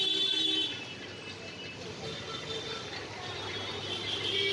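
A vehicle horn blares for about a second at the start, loud and high-pitched, over steady street traffic noise.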